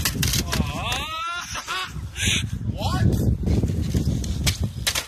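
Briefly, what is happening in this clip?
Skateboard wheels rumbling over concrete, broken by sharp clacks of the board's tail and deck hitting the ground as tricks are popped and landed.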